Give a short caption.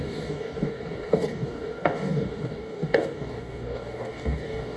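Diced gold potatoes being scraped off a plastic cutting board with a knife and dropping into a stainless steel stockpot.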